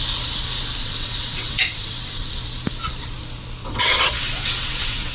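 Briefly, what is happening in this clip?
Pork and vegetable stir-fry with its freshly added sauce sizzling faintly and steadily in a stainless steel wok.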